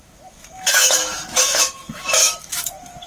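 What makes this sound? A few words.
utensils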